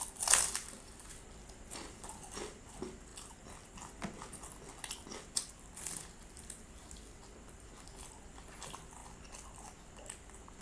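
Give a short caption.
Crisp, flaky aloo patty being bitten and chewed.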